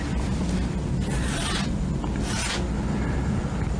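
Clear coat being worked onto a canvas painting: two short scratchy strokes, the first a bit over a second in and a shorter one about a second later.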